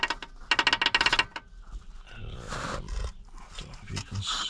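Rapid metallic clacking, about ten knocks a second for under a second, as the rearmost connecting rod of a Mitsubishi L200 engine is rocked by hand on its crankshaft journal. The clacking means the big-end bearing has loads of play, which is the cause of the engine's knock. Softer rustling follows.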